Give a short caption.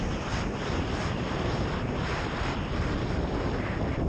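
Wind rushing over a helmet-mounted action camera's microphone while skiing downhill, a steady roar, with skis hissing and scraping over packed snow in surges as the skier turns.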